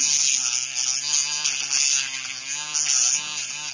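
BellaHoot pen-style electric nail drill running with an emery bit, shaping an artificial nail tip. A steady motor hum with a hissy grinding that comes and goes as the bit meets the nail, then it cuts off suddenly just before the end.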